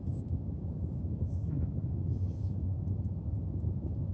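Steady low rumble of a car's engine and tyres, heard from inside the cabin as the car moves slowly.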